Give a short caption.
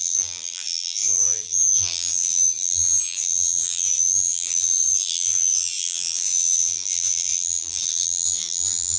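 Recorded swiftlet calls played through horn tweeters.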